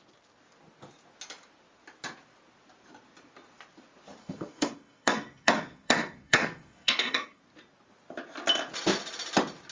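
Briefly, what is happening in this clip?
Hand hammer striking a red-hot 1084 steel bar on an anvil, drawing out a knife tang.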